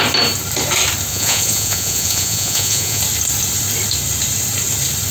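Chopped garlic and a bay leaf sizzling in hot mustard oil in a pan. A few sharp crackles come in the first second and a half, then it settles into a steady sizzle.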